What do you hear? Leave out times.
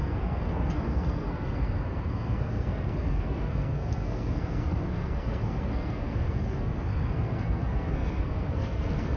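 Steady low rumble of a distant train moving slowly through the rail yard.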